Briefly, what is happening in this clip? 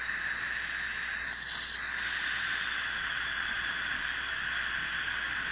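Surgical suction aspirator hissing steadily as it draws fluid from the mouth, with several brief breaks.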